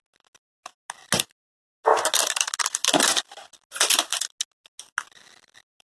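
Wrapper on an LOL Surprise ball crinkling and rustling in short bursts as it is handled and peeled, with a few small clicks.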